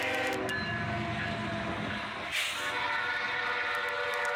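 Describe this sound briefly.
Diesel locomotive air horn sounding a series of blasts, each a steady chord of several notes with short gaps between.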